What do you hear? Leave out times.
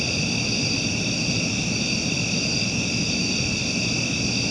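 Night insect chorus, crickets and katydids trilling continuously at several high pitches, over a low steady rumble.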